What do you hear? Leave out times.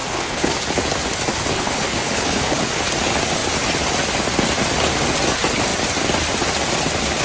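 Small hailstones falling steadily onto turf and paving: a dense, even patter of countless tiny impacts.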